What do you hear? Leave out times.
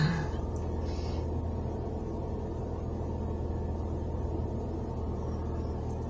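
Steady low hum inside a car while lipstick is being put on.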